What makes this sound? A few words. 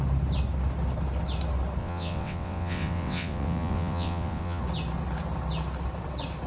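road traffic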